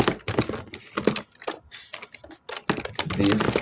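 Typing on a computer keyboard: keys clicking in quick, irregular runs as a short line of text is entered.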